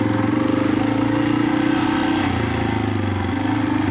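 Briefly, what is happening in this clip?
Yamaha Serow 250's air-cooled single-cylinder four-stroke engine running steadily under way.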